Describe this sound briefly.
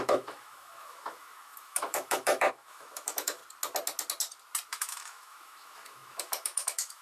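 Runs of rapid light taps from a small mallet knocking pieces into holes in the wall.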